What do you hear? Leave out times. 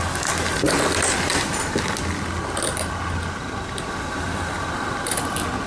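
Footsteps crunching and crackling on rubble and dry leaves, in scattered irregular bursts.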